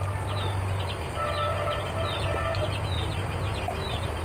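Small birds chirping repeatedly in short downward notes over a steady low hum, with a longer drawn-out call between about one and three seconds in.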